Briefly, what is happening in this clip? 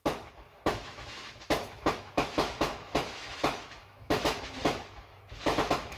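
Aerial fireworks going off, heard from inside a car.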